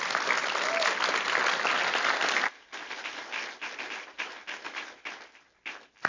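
Audience applauding. Loud and dense for the first two to three seconds, then dropping suddenly to quieter, scattered claps that thin out.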